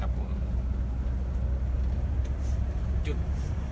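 Steady low rumble of a Mercedes-Benz intercity tour bus cruising on the highway, engine and road noise heard from inside the cabin.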